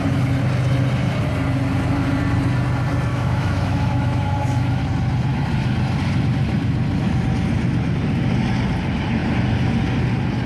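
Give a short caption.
Freight cars of a long mixed freight train rolling steadily past a grade crossing: a continuous heavy rumble of wheels on the rails.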